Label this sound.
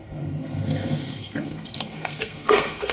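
sink tap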